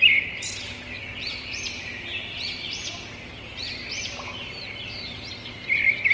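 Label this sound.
bird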